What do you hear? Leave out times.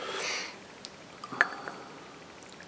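Glassware handled while tea mix is poured.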